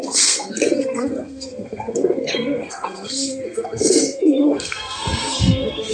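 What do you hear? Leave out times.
Domestic pigeons cooing, several birds in a flock with overlapping low, rolling coos.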